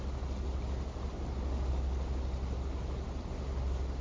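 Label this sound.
motor noise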